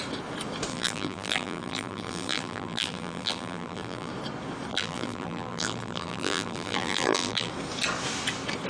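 Close-miked open-mouthed chewing with irregular wet smacking clicks, a quick cluster of them about seven seconds in.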